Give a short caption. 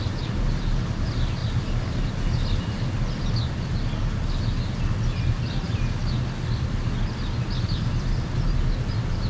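Birds chirping.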